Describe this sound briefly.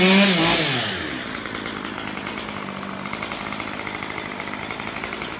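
Two-stroke gas chainsaw idling.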